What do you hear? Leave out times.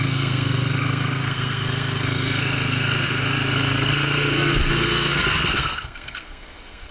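KTM 250 dirt bike engine running under load, growing louder.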